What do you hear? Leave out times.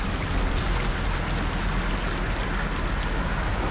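Flood-swollen, fast-flowing river rushing: a steady noisy hiss.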